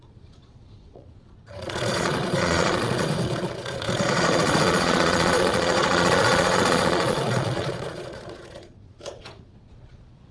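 A small motor-driven machine running for about seven seconds, starting abruptly about a second in and dying away near the end, with faint clicks around it.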